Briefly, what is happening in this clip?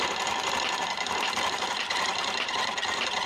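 Early-1900s treadle-driven scroll saw running, its blade rattling rapidly up and down as it cuts a circle out of a thin butternut board.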